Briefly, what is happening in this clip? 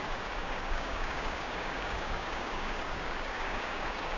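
Creek water rushing steadily.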